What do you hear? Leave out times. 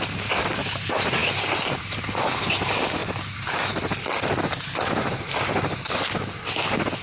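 Footsteps walking over dry grass and soil at a steady pace, with a steady low hum underneath.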